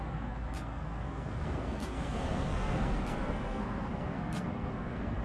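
Steady wind rumbling over the microphone, swelling a little in the middle, with a faint sharp tick about every second and a quarter.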